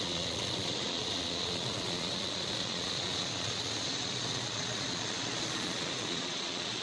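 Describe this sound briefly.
Diesel-electric freight locomotives passing close by, engines running and wheels rumbling over the rails in a steady loud din with a thin high wheel squeal.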